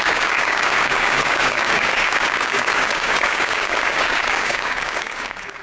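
Audience applauding, a dense clatter of many hands clapping that fades out over the last couple of seconds.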